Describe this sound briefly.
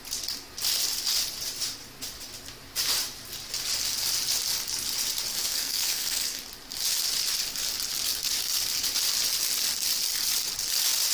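Clear plastic bags crinkling and rustling as a bag of small sealed plastic packets of diamond painting drills is shaken and emptied by hand, the packets sliding out onto a table.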